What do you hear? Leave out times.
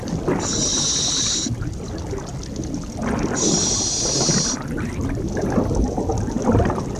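Scuba diver breathing through a regulator, recorded underwater.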